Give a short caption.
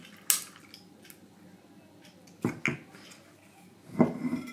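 Whisky poured from a glass bottle over ice cubes in a glass tumbler.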